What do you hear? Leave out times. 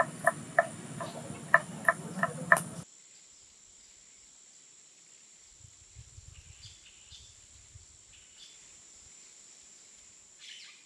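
Large kitchen knife chopping vegetables on a wooden board.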